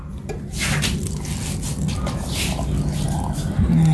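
Coconut water poured from a drinking glass into a glass blender jar of chopped bitter gourd and papaya, a steady pour that starts about a second in.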